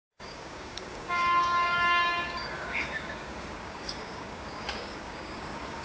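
Indian Railways WAP-7 electric locomotive's horn, heard far off, sounding one steady blast of about a second, about a second in. After it comes a low steady hiss with a few faint high chirps.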